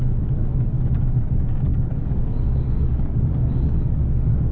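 Heavy rigid truck's diesel engine and road noise under way, a steady low drone.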